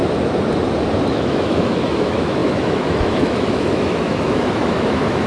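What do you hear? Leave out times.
Steady rush of a fast river riffle pouring over rocks.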